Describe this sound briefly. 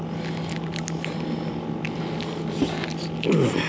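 Steady hum of the boat's motor.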